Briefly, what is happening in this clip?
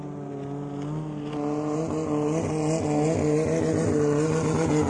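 Long-tail boat engines running flat out as three boats pass in turn.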